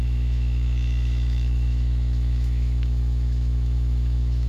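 Steady low electrical hum, with one short click near the end.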